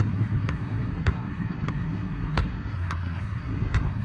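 A football being kicked and juggled between players, a sharp thud at each touch, several irregularly spaced thuds roughly one or two a second, over a steady low rumble.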